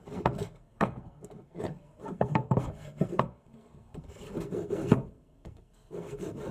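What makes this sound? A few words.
hacksaw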